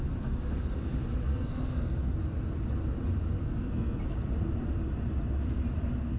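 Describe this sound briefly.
Onboard running noise of an A1 class tram: a steady low rumble of steel wheels on the rails.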